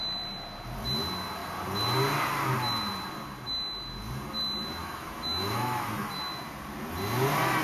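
A 1999 Volvo S70's turbocharged 2.4-litre inline-five engine is revved in neutral several times, heard from inside the cabin. Its pitch rises and falls with each blip, and the highest rev comes about seven and a half seconds in.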